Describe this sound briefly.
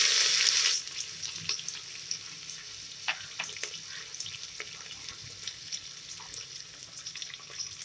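Sliced onions dropped into hot oil in an open pressure cooker: a loud burst of sizzling that settles into steady frying.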